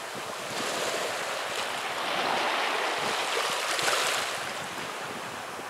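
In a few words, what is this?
sea waves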